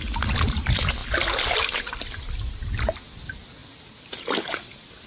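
River water sloshing and splashing around a wader's body and hands as they work at the surface, with sharp splashes and drips. A low rumble dies away about two and a half seconds in, leaving a quieter stretch with a couple of short splashes near the end.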